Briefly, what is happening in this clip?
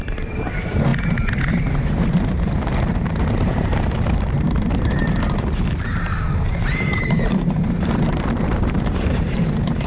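Roller coaster ride heard from a camera on the train: wind rushing over the microphone and the train's wheels rumbling along the steel track at speed, steady throughout.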